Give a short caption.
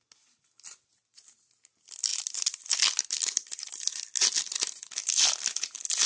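A foil hockey-card pack being torn open by hand: a few faint crinkles.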